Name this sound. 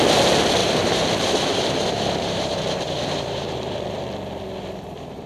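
motorcycle engine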